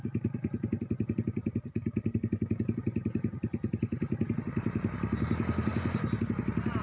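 A small engine running steadily with an even beat, getting louder about halfway through.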